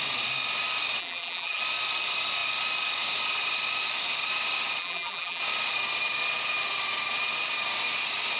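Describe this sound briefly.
Electric rotary polisher with a buffing pad running steadily against the aluminium side of a flatbed deck, a high whine with a few steady tones.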